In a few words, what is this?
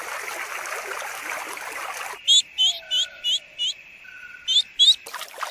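bird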